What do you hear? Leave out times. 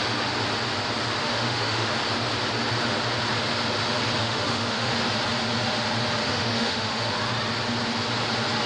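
E60-H textile comber running, its gear drive turning: a loud, steady mechanical hum and clatter with a constant high whine over it.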